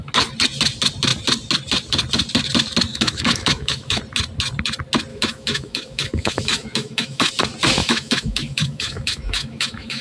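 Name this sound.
drawing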